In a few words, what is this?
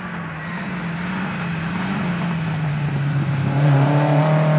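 rally car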